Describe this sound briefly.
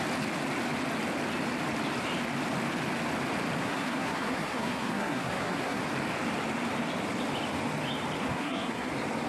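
Spring water flowing steadily over a low weir and down a stone-lined channel, a constant rushing with no break.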